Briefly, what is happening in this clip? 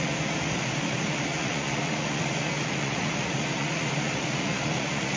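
Desktop computer running as it boots: a steady fan whir and low hum.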